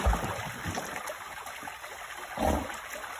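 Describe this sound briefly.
A dog swimming and paddling in a shallow creek: irregular splashes and sloshing water over the creek's steady running.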